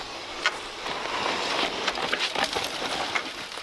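Mountain bike tyres skidding and rolling through loose dirt and dry pine needles, with twigs crackling and snapping under the wheels.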